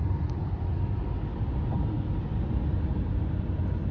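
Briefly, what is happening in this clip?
Steady low rumble of road and engine noise inside a car cruising at highway speed.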